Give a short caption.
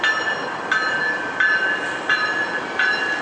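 GO Transit bi-level commuter train passing.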